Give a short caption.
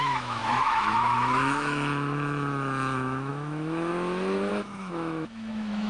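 Rally cars driven flat out through a tarmac bend, engines revving up and dropping back through gear changes, with tyres skidding on loose grit.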